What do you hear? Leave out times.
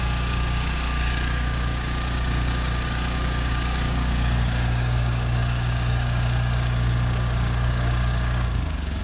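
Denyo GE-550 portable generator's Robin engine running steadily under a light-bulb load after repair of a detached governor spring and an air leak that had made it hunt.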